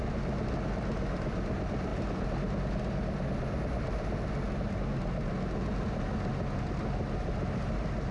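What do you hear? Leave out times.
Caterpillar D6T LGP bulldozer's diesel engine running steadily under load as the dozer pushes dirt, heard from inside the cab.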